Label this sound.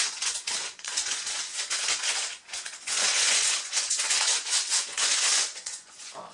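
packaging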